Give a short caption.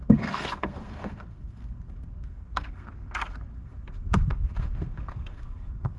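A small plastic bucket knocking and scraping against a plastic wheelbarrow and a plastic storage tote as worm compost is scooped up and tipped back into the worm bin.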